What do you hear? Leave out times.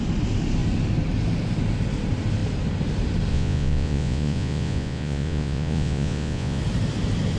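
Steady road and rain noise inside a car driving on a wet highway in heavy rain: tyres on standing water and rain on the body, heard from the cabin.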